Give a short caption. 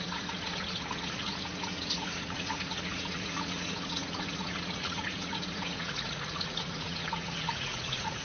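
Small garden water feature trickling and dripping steadily, under a low steady hum.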